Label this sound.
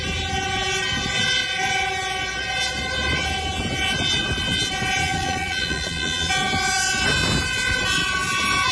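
siren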